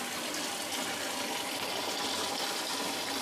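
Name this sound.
water tap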